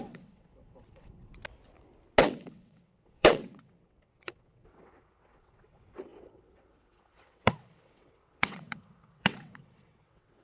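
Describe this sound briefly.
Shotguns firing on a driven grouse drive: about a dozen shots at irregular intervals. Several are loud with a short rolling echo across the moor, and others are sharper and fainter, from guns farther down the line.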